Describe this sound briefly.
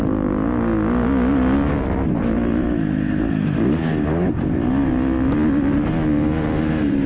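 KTM 250 SX-F single-cylinder four-stroke motocross bike ridden around a track: the engine revs up and down continuously, its pitch rising and falling with throttle and gear changes.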